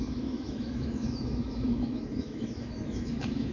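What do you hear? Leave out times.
Outdoor ambience: small birds chirping over a steady low hum, with a few faint clicks.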